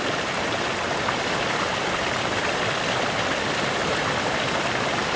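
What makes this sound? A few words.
running water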